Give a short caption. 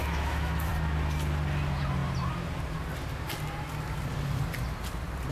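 Hand pruning shears snipping thin apricot branches.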